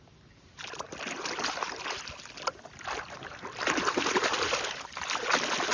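Water splashing and sloshing as a muddy toy truck is swished by hand under the surface to wash the mud off. It starts about half a second in and grows louder for the last couple of seconds.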